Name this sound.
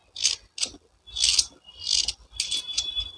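knife cutting vegetable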